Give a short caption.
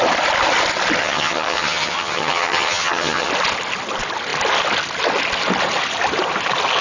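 Lake water splashing and lapping around a kayak.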